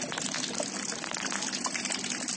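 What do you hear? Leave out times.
Running water from a tap pouring over a hand-held block of ice and splashing onto a pebbled concrete floor, thawing the ice, with a few sharper knocks.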